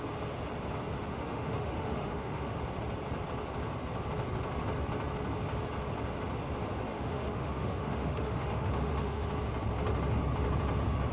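Diesel hydraulic power unit of an auger borer running steadily, a dense machine din with a faint steady whine, growing louder with more low rumble near the end.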